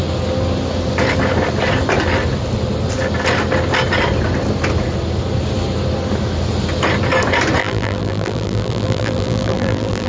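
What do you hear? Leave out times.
Hyundai crawler excavator's diesel engine running steadily with a constant whine over its hum, while irregular sharp cracks and knocks come from its grapple and fork working through trees and brush.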